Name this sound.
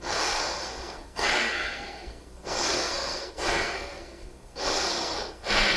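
breathing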